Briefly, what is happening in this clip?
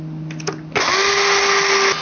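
Small electric screwdriver driving 4-40 screws into a 3D-printed blaster side panel: a few light clicks.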